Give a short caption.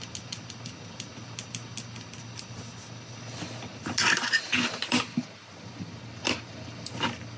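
Irregular light clicks, taps and scrapes of small objects being handled.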